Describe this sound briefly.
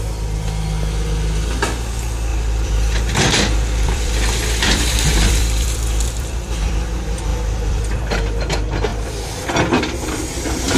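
Tata Hitachi EX200LC hydraulic excavator's diesel engine running steadily under load, with rocks knocking and clattering as the bucket digs and dumps.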